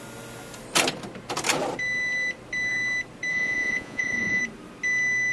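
Epson Stylus Photo PX730WD inkjet printer halting on a fault: two loud clattering knocks from its mechanism about a second in, then five evenly spaced high beeps, each about half a second long, the alert for its 'Printer error' condition.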